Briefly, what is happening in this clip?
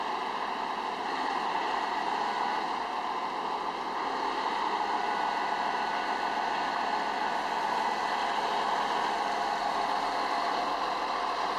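Heavy recovery trucks' diesel engines running steadily at idle.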